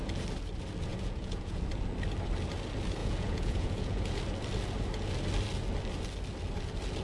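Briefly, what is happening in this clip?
Car driving through deep floodwater, heard from inside the cabin: water washing and splashing against the car's body over a steady low rumble.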